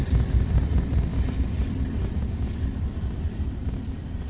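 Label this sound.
train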